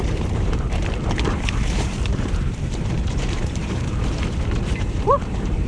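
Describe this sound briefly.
Heavy wind buffeting the microphone over the rumble and rattle of a mountain bike rolling fast down a dirt singletrack.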